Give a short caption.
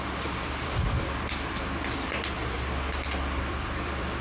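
Square of origami paper being folded and creased by hand: scattered light crackles and clicks of paper.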